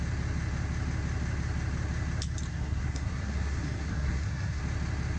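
Pickup truck engine idling, loud and steady, with a couple of sharp clicks about two seconds in.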